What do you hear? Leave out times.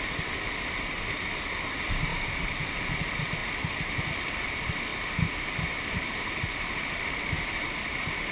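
Shallow whitewater rushing steadily down a smooth natural rock slide, a continuous even rush of water over rock.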